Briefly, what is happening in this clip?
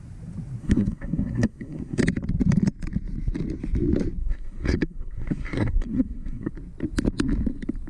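Underwater sound picked up by a diving spearfisherman's camera: water moving past with many sharp clicks and knocks over a low rumble.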